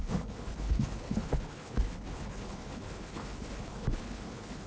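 A few soft, scattered clicks and taps at irregular intervals over a low, steady background.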